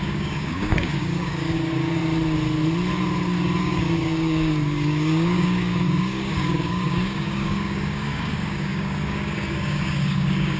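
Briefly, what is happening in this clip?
Jet ski engine running at speed, its pitch rising and falling with the throttle, over the hiss of spray and wind.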